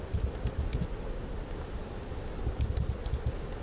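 Computer keyboard typing: a few separate keystrokes, then a quicker run of keys about three seconds in.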